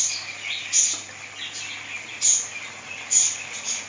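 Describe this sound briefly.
Eggs and potatoes frying in a thick masala in a nonstick kadai.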